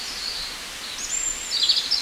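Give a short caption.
Birds chirping and singing, many short high calls and trills overlapping, over a faint steady hiss.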